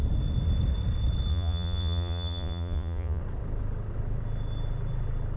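Road vehicle on the move: a steady low rumble of engine and tyres. A thin high-pitched whine sounds over it for about three and a half seconds, then again briefly about four and a half seconds in.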